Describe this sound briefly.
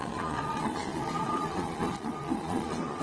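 John Deere 210G excavator travelling on its tracks.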